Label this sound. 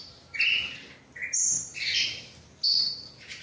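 sparrow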